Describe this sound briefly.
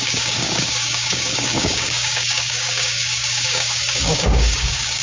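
Canned corned beef hash sizzling steadily as it fries in a nonstick skillet.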